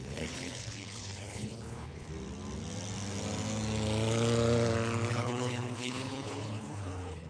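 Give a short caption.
Several demolition derby cars' engines revving up and down at once, pitches rising and falling as the drivers accelerate and reverse.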